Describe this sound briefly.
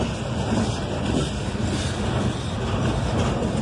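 Loaded coal hopper cars of a freight train rolling past: the steady noise of steel wheels on rail.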